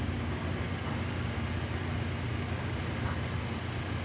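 Steady low rumble of outdoor background noise, with a few faint high chirps between about two and three seconds in.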